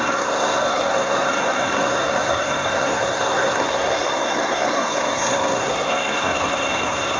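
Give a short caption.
PWM-driven DC motor whining at the switching frequency of its IGBT drive, the pitch swept up, held, brought back down and made to waver: the motor made to sing by varying the PWM frequency.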